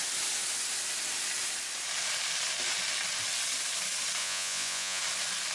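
Black rice and vegetables sizzling in a hot oiled frying pan as a wooden spatula stirs them through, a steady frying hiss.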